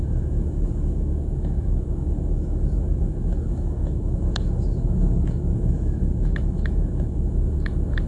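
Steady low background rumble, with a few light clicks from about halfway in: fingertip taps on a smartphone's on-screen number keypad as a verification code is typed in.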